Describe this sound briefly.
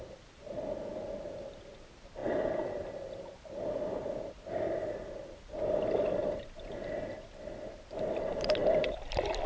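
A snorkeler breathing in and out through a snorkel, heard underwater through the camera housing.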